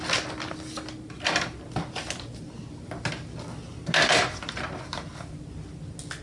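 Scattered rustles and light clicks of paper sheets being handled on a plastic toy easel, the loudest a brief rustle about four seconds in.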